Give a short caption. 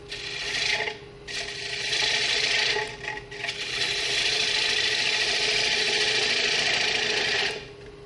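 Bowl gouge cutting the inside wall of a square walnut bowl spinning on a Powermatic lathe.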